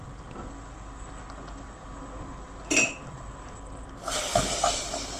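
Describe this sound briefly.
Sugar and golden syrup caramel bubbling faintly in a saucepan.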